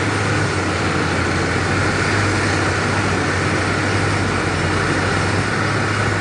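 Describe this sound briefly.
Komatsu crawler bulldozer's diesel engine running steadily under load as the dozer pushes soil with its blade: an even low drone with a faint steady whine above it.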